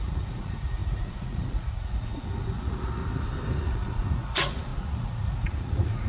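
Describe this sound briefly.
Barebow recurve shot.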